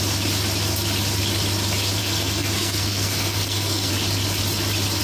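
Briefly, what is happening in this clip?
Pork steaks sizzling steadily in hot oil in a wok.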